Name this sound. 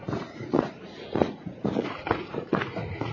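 footsteps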